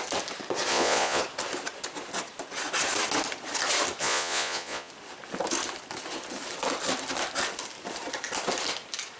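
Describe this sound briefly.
Scissors snipping and scraping through the tape on a cardboard box, a long run of short scratchy cuts.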